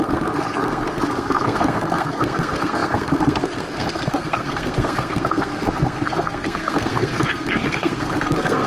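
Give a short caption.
Steady rush of wind and water past a small racing sailboat under way at about five miles an hour, picked up by a deck-mounted action camera's microphone.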